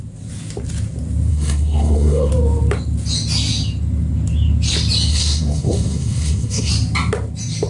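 Metal spoon stirring a thick smoothie with chia seeds in a bowl: the spoon scrapes and clicks against the bowl, with a brief wavering squeak about two seconds in. A steady low hum runs underneath.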